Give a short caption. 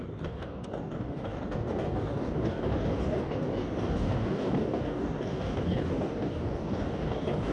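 NYC Subway 2 train of R142 cars running along the elevated steel structure past the platform, wheels clattering over the rail joints with a brief high wheel squeal.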